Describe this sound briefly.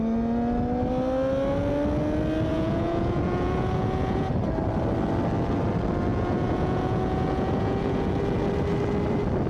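Sport motorcycle engine at high revs heard from onboard, with wind rushing over the camera.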